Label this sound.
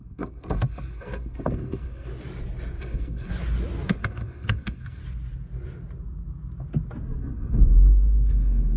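car engine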